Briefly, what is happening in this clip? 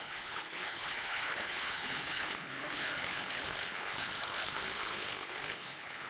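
Several three-wheeled ATC race engines revving hard together, their pitch rising and falling.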